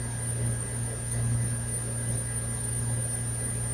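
Steady low electrical hum with faint, steady high-pitched whine tones over a light hiss: the background noise of a voice-over recording.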